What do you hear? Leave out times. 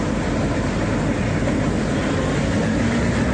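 Diesel locomotive hauling a work train with a crane car across an elevated rail bridge: a steady, loud rumble of engine and rolling wheels.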